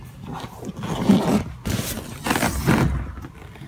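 Rustling and bumping handling noise in a few bursts as the boat's engine hatch is lifted open; the engine is not running.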